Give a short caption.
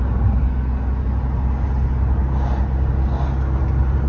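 Car cabin noise while driving: low engine hum and steady tyre and road rumble.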